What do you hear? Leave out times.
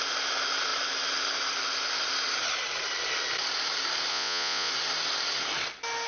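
Cordless drill running, boring out a hole in a plastic fuel pump hanger plate with an ordinary twist bit instead of a step drill, to widen it for a return-line fitting.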